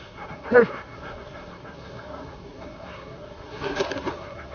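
Husky puppy panting and snuffling while it nuzzles and carries an inflatable ball, with one short, loud, falling cry about a second in and a louder burst of breath noise about four seconds in.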